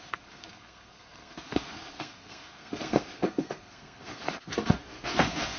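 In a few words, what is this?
cat on bedding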